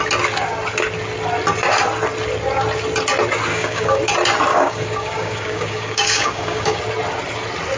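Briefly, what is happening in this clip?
Metal spatula scraping and knocking irregularly against the sides of an aluminium pressure cooker as mutton pieces are stirred in a thick onion-and-yogurt gravy. The gravy sizzles steadily underneath.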